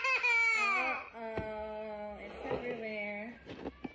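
A toddler laughing in a high voice for about the first second, then a lower adult voice laughing more softly, with a couple of light knocks on the counter.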